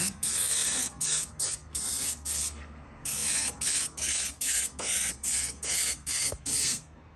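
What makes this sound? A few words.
airbrush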